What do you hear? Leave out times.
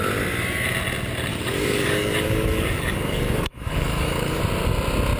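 Small motor scooters running as they are ridden.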